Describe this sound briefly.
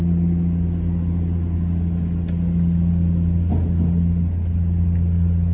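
Steady low machine hum, a deep drone with a higher tone above it that dips briefly a few times, with a few faint clicks.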